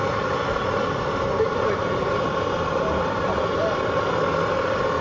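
Steady hum of city street traffic, with indistinct voices in the background.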